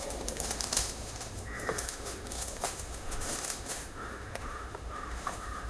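Thin plastic packaging crinkling and stiff paper strips rustling as they are handled by hand, with scattered light clicks.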